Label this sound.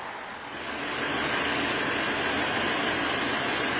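bus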